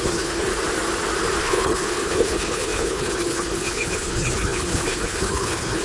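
Night ambience at a waterhole: a steady low hum, with a run of short, high chirps from about two to five seconds in and a single brief tap about two and a half seconds in.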